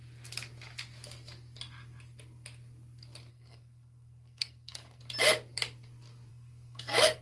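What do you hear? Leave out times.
Cordless drill run in a series of short trigger pulls, its motor whirring up and down in pitch, as it drives a screw into a wall anchor.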